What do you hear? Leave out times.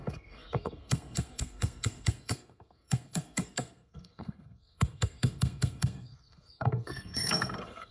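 Farrier's hammer tapping a steel punch against a horse's hoof in quick runs of sharp metallic taps, working out the snapped-off horseshoe nails left in the hoof wall.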